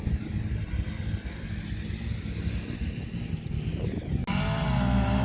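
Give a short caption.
Engine of a 2020 Polaris RZR XP4 side-by-side running under way, its pitch climbing and dropping as the throttle is worked.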